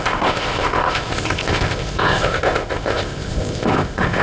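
Hot Wheels blister-pack cards being handled and pulled from a cardboard shipping case: scattered light rustles and clacks of plastic blisters and card against each other and the box, with a few sharper clacks about two seconds in and near the end.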